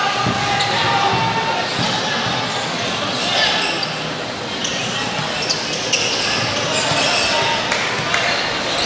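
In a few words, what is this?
crowd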